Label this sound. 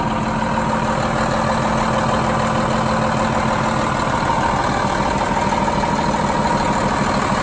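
truck engine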